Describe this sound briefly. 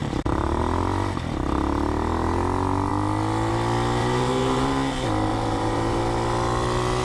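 Fuel-injected Hawk DLX 250 dual-sport motorcycle engine, a single-cylinder, accelerating hard from a standstill and shifting up through the gears, its pitch rising and dropping back at each of several shifts.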